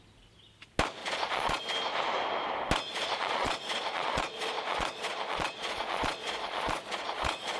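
Sccy 9mm semi-automatic pistol fired in a steady ten-shot magazine dump, starting about half a second in, with shots roughly two thirds of a second apart and echo ringing on between them. All ten rounds fire and feed without a stoppage.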